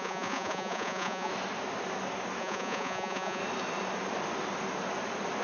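Steady, even rushing room noise of a large warehouse-store food court, like air-conditioning hiss, with no distinct events.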